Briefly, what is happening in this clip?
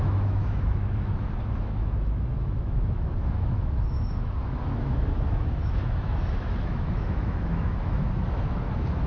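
A car driving on a wet city street: a steady low rumble of engine and road noise, with the hiss of tyres on wet asphalt swelling several times.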